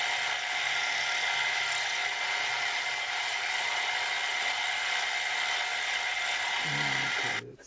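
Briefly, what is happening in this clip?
Small metal lathe running in reverse, an upside-down parting-off blade cutting a steel jaw screw.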